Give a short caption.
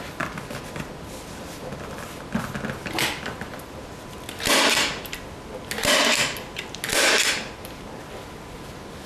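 Hand-squeezed staple gun driving staples through upholstery fabric into a seat's wooden base.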